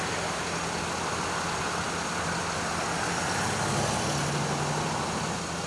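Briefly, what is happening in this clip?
A parked emergency vehicle's engine idling with a steady low hum, with a couple of louder swells of noise over it.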